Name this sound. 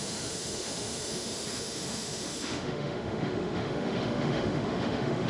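spray gun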